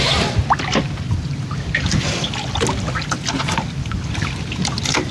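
Scattered small clicks and knocks of fishing line, hook and fish being handled on a wooden boat deck, over a low steady rumble.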